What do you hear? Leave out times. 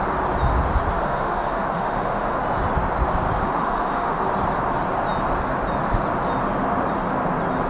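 Songbirds chirping faintly over a steady background rush.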